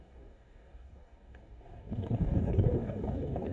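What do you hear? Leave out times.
Scuba diver breathing through a regulator underwater.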